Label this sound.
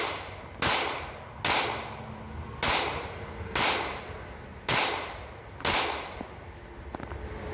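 pistol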